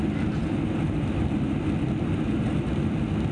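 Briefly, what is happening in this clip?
Steady low roar of engines and rushing air heard inside the cabin of a Boeing 747-400 in flight.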